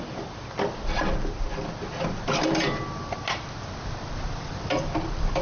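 Metal clinks and knocks of a Weber grill's rotisserie spit rod being handled and seated into its holder on the grill, a handful of separate strikes with a denser cluster about halfway through.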